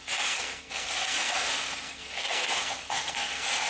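Rustling and rubbing of packaging as items are dug out of a storage tub, coming in several irregular surges.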